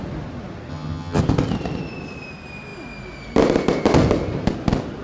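Fireworks going off: a burst of crackling bangs about a second in, then a rapid cluster of sharp bangs about three and a half seconds in and two more single cracks just after. A thin whistle slowly falling in pitch runs between them.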